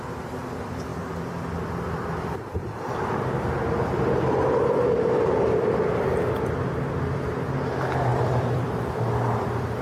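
Motor vehicle engine noise: a steady low hum under a wash of outdoor noise, growing louder about halfway through and easing off a little near the end.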